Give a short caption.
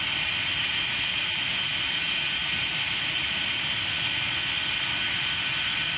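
English Electric Lightning jets taxiing, their Rolls-Royce Avon turbojets giving a loud, steady whine with several high held tones.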